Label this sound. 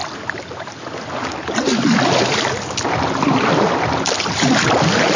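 kayak paddle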